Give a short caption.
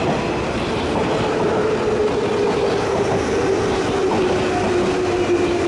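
JR 103 series electric commuter train running on the track, its running and wheel noise building up as it approaches. After a break, another 103 series pulls into a platform.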